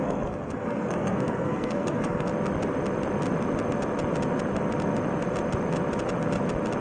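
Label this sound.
paramotor engine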